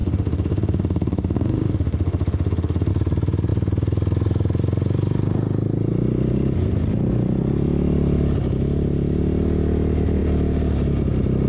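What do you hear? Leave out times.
A motor vehicle's engine running continuously, its pitch dropping and climbing again several times as it revs.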